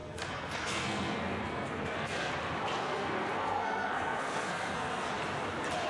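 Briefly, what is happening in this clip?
Ice rink noise at a youth hockey game: spectators shouting and cheering, with thuds of pucks, sticks and players against the boards.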